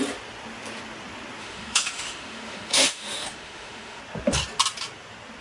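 Sharp metal clinks and clatters of small engine parts and hand tools being handled and set down, with a short ringing tail after one loud clink about two and a half seconds in and a quick cluster of clinks near the end. A faint steady hum runs underneath.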